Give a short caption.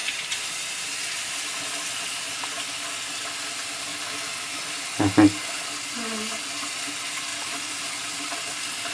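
Bathroom sink faucet running steadily, its stream splashing into the basin.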